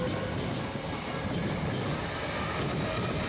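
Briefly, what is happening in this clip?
Odakyu 5000 series electric train running past close by: a steady rumble of wheels on rail with clicks in quick pairs as the bogies cross rail joints, over a motor whine that drifts slowly in pitch.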